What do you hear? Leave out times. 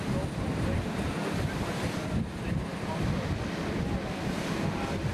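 A motor fishing boat running at speed: a steady engine drone under the rush of water along the hull and wind buffeting the microphone.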